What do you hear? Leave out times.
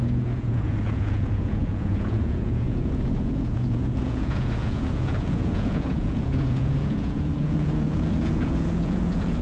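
Race car engine heard from inside the cabin under hard driving, its pitch climbing and dropping repeatedly with gear changes and lifts for corners, over steady tyre and dirt noise from the loose track surface, with scattered clattering knocks from the underside.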